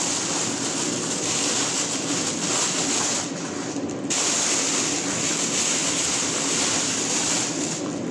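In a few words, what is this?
plastic bag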